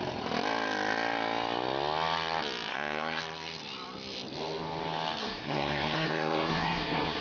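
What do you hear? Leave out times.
Several dirt-track race car engines running laps, their pitch rising and falling as they rev through the turns and pass.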